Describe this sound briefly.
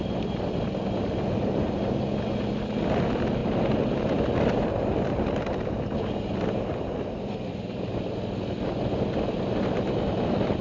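Motorcycle riding along a road.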